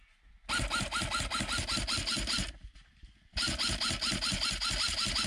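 Airsoft rifle firing long full-auto bursts: a fast, even string of shots with the gearbox's mechanical chatter, about two seconds of firing, a short pause, then a second longer burst.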